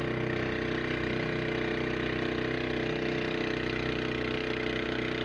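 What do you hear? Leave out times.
A boat's engine running steadily at an even pitch, with no change in speed.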